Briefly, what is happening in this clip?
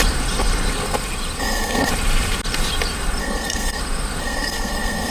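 Insects buzzing in a steady high drone.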